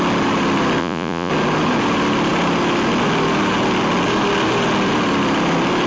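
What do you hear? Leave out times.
Onboard sound of a Tamiya Wild Willy 2 RC truck driving on pavement: the electric motor and gears whine steadily over tyre and wind noise.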